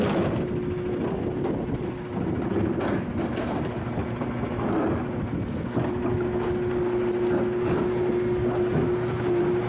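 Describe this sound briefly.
Front-loader garbage truck idling with a steady pitched hum, while plastic trash cans are knocked and emptied into a steel commercial bin: irregular bangs and clatter.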